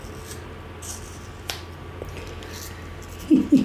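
A toddler quietly biting and chewing a raw apple, with a single sharp crunch or click a little under two seconds in. Near the end, two short loud bursts of a man's laughter.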